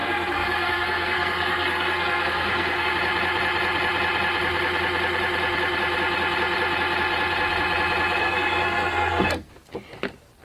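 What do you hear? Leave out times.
Electric lift motor of a Glide 'n Go XR power seat lift running with a steady whine as it raises the empty seat up into its stowed lock position.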